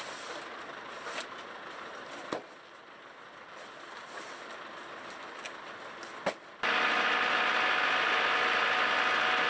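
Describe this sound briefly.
A truck engine idling with a steady hum, amid outdoor yard noise and faint voices.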